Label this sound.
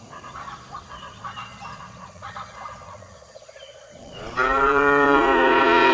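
cow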